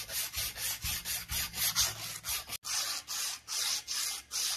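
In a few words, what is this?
sandpaper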